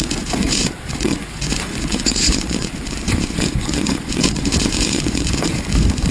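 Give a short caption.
Mountain bike with knobby tyres rolling down a rooty dirt singletrack: a steady tyre rumble over the ground.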